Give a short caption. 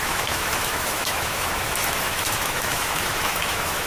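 Heavy rain falling steadily: a continuous hiss with many sharp individual drop ticks scattered through it.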